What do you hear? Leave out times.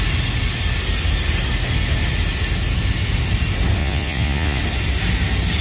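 Double-stack intermodal freight train rolling past: steady rumble of the wheels on the rails with a continuous high hiss.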